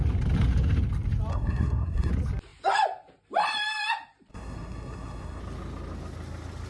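Low, heavy rumble of a bus riding along. It cuts off for two loud, excited yells from a man, then gives way to a steady low vehicle engine hum.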